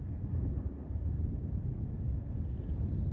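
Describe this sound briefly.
Single-engine propeller plane's piston engine throttled back as it lands and rolls out along the runway, a steady low rumble.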